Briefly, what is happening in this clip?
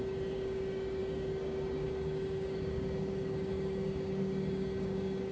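Daewoo Puma 12L-B CNC lathe running under power: a steady hum at one pitch.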